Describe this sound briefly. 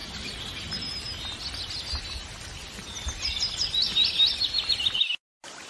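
Birds singing and chirping, many short calls overlapping, over a low rumble.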